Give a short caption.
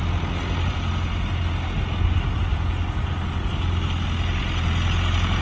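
Case David Brown 990 tractor's three-cylinder diesel engine running steadily as the tractor drives closer, growing steadily louder.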